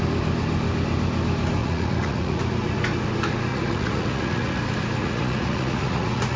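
Steady low hum of room tone, with a few faint ticks.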